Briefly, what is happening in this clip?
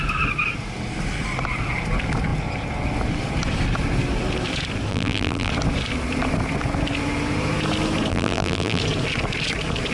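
Porsche flat-six engine heard from inside the cabin while the car is driven hard, its pitch rising again and again as it accelerates through the gears, over steady road and wind noise.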